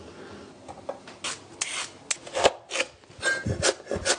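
Cleaver chopping carrots on a wooden cutting board: after a quiet first second and a half, a run of irregular sharp knocks of the blade on the wood.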